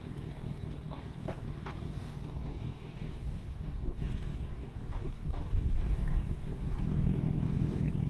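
Pickup truck engine idling close to the exhaust, a steady low rumble, with a few light knocks and clatters.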